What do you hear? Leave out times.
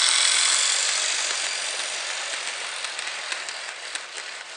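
Model railway freight train of covered hopper wagons rolling past on the track.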